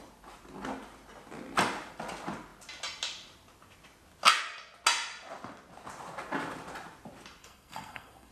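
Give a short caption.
Knobby bicycle tyre being worked onto a wheel rim by hand: irregular rubber rubbing and squeaking against the rim.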